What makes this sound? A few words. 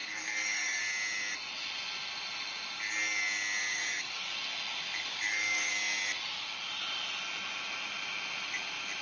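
angle grinder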